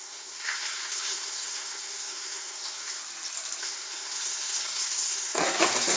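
Corn-flour-coated fish pieces sizzling in hot vegetable oil as more pieces are laid into the pan. The sizzle starts up about half a second in and grows louder near the end.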